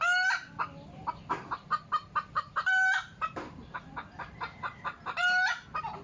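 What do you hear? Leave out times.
Native hen cackling.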